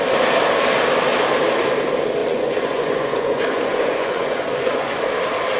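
Playback of a field recording of sea water on the South Florida coastline: a steady rushing wash of surf, a little louder about half a second in.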